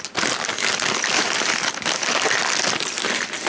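Clear plastic packaging crinkling as it is handled, a dense run of crackling that lasts about three and a half seconds.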